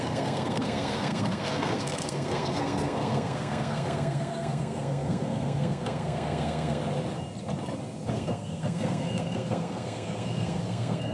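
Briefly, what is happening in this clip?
Victorian Railways electric tram No. 41 running past on rails.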